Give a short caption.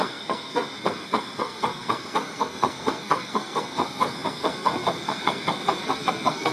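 Steam hissing steadily from the 15-inch-gauge 0-4-0 steam locomotive THE BUG as it stands.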